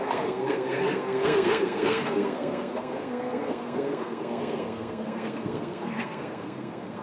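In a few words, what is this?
jet ski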